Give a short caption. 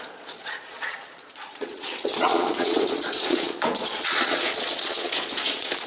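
A puppy whining and yipping in short, repeated bursts while it plays.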